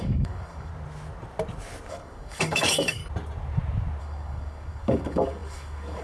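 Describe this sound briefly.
Freshly sawn spruce boards knocking and clattering against one another as they are handled and stacked.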